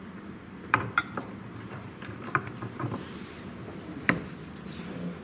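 A handful of sharp, light clicks and taps of small hard objects: a quick cluster about a second in, a few more around three seconds, and a single louder click a little after four seconds.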